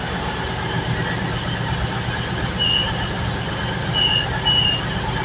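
Class 220 Voyager diesel multiple unit standing at the platform, its underfloor Cummins diesel engines idling in a steady low hum. Its door-closing warning gives short high beeps, one about halfway through and two close together later.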